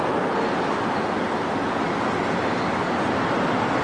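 Steady urban din with a constant low rumble like passing traffic, no single event standing out.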